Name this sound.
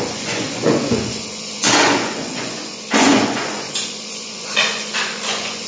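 kitchen utensils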